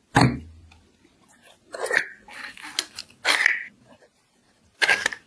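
Plastic plunger-type mooncake mould clicking and clacking as it is pressed down onto the dough and lifted off: several short sharp clicks, spaced irregularly.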